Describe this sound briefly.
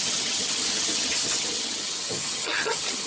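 Steady hiss of steam from a South African Railways Class 15F steam locomotive with its boiler in steam, near working pressure.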